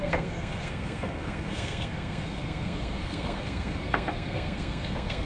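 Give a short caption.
Steady low rumble and hiss of a gas-fired wok of oil with doughnuts frying in it, with a few light clicks and faint voices in the background.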